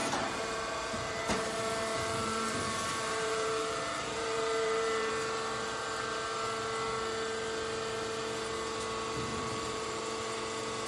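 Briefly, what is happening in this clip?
Hydraulic scrap metal baler's power unit running with a steady hum.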